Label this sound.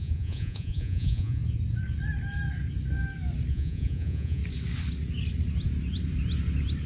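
rooster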